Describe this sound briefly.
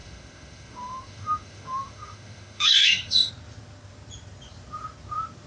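Cockatiel calling.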